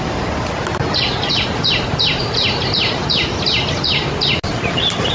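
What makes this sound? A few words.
bird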